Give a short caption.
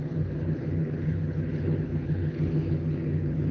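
Steady low engine drone with an even hum, growing gradually louder.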